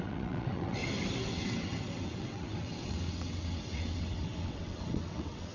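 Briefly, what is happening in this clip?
Electric passenger trains moving past on the rails: steady running noise with a high hiss and wheel squeal.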